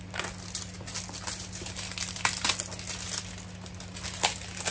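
Thin plastic wrap crinkling and crackling irregularly as it is peeled off a cardboard box by hand, with the loudest crackles about two and a half seconds in and near the end.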